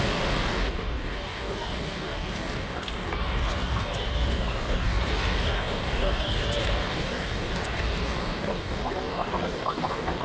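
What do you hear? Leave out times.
Running water, like a flowing stream, with a deep rumble under it.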